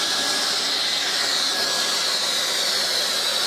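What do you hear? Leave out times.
Hot-air plastic welding gun blowing a steady hiss while the plastic panels of a filter box are tack-welded together.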